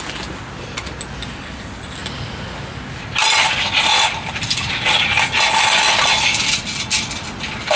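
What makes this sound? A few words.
stove pump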